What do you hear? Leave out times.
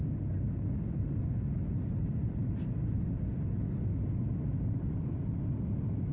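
Boeing 737-900ER cabin noise heard from a window seat over the wing during the descent: the steady, low-pitched sound of the engines and the airflow past the fuselage.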